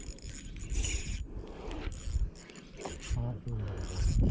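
Fishing reel being cranked in short, irregular spells.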